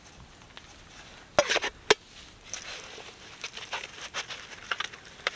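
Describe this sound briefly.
Handling noise of camp gear being packed: a plastic bag crinkling as it is stuffed into a metal mug.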